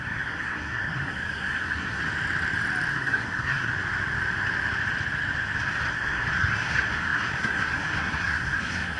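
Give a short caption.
Motorcycle riding in city traffic, heard from a camera on the bike: steady wind rush with the engine running underneath.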